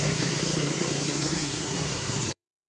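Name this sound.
motor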